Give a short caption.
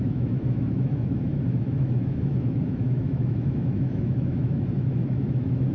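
Steady drone of a jet airliner in flight heard from inside the cabin: engine and airflow noise, low and unchanging.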